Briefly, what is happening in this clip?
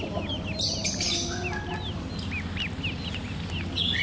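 Ducklings peeping.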